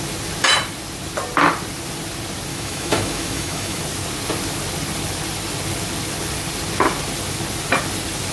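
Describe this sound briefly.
Angled gourd, egg and shrimp stir-fry bubbling in a wok with a steady sizzling hiss, broken by a few sharp clicks or pops.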